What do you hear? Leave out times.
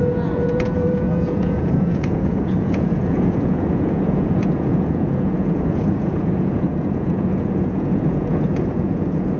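Steady low rumble of an Airbus A320's IAE V2527 engines heard from inside the passenger cabin, even in level throughout.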